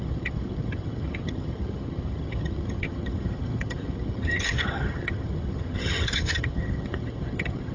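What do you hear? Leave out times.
Metal zip line clips and hardware clinking and scraping against the steel cable: scattered light clicks.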